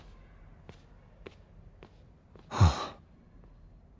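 A single breathy sigh, "haa", about three seconds in, dropping in pitch as it trails off. A few faint ticks come before it.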